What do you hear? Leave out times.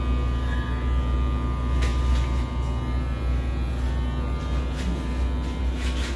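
Electric hair clippers buzzing steadily as they cut hair, with a few brief clicks along the way.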